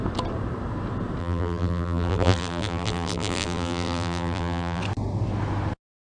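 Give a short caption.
Outdoor residential street ambience picked up by a handheld camera while walking: a steady low hum under a noisy background.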